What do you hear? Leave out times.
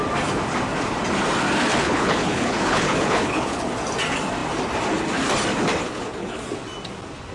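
Freight train's locomotive horn sounding one long blast.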